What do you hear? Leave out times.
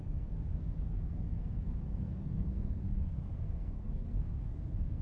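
Whale calls over a steady low underwater rumble.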